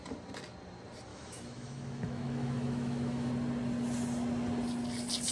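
A few clicks and knocks from plastic calf-feeding bottles being handled, then a steady low hum for about four seconds.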